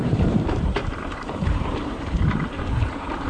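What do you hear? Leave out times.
A mountain bike ridden fast down a dirt flow trail: wind buffets the microphone in uneven gusts, and the bike rattles and knocks over the bumps.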